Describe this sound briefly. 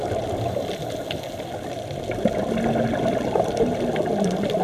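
Scuba diver's exhaled air bubbling out of the regulator, heard underwater through the camera housing.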